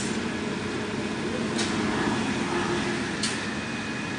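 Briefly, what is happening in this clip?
Flatbed UV printer's print carriage shuttling back and forth over the board with a steady mechanical hum.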